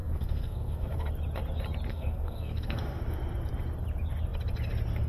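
Steady low rumble, with faint scattered clicks of fiber and a plastic splice tray being handled.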